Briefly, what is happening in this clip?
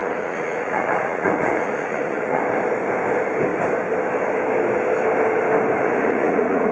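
Tokyo Metro 02 series subway train running through a tunnel, heard from inside the car.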